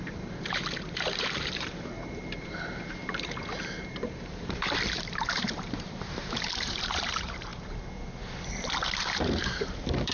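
Steady low hum of a boat motor, with scattered knocks, clicks and rustles around it as a just-landed smallmouth bass is handled aboard.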